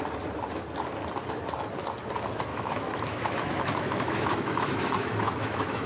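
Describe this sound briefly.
Horse-drawn street traffic.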